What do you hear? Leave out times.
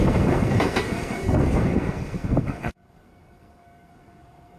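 An electric passenger train passing close by.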